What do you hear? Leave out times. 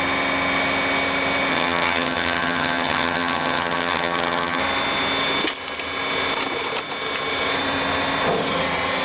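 Hydraulic power pack of a Lion 44 metal baling press running steadily: a continuous machine whine with several layered tones. The tones change pitch several times as the press works.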